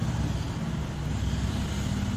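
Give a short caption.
A motor vehicle engine running steadily, a low rumble.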